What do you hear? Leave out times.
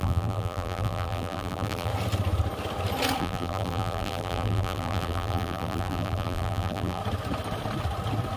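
A vehicle engine running as it travels along a rough dirt track.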